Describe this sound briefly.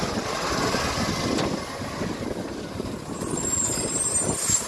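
Automated side-loader garbage truck working: the diesel engine runs while the hydraulic lifting arm raises wheelie bins and tips them into the hopper, with clunks and shifting mechanical whines as it works.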